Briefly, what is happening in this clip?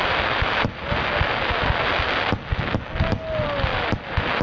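Raccoon Fireworks 42-shot, 1.2-inch consumer cake firing in quick succession.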